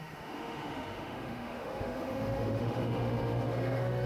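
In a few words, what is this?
snowmobile engine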